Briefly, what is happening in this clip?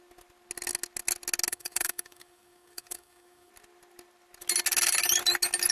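Quick, irregular metal clicks and clinks of a scroll saw's blade clamps and thumbscrews being handled during a blade change to a spiral blade, sped up.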